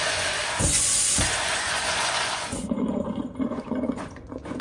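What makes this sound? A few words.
water tap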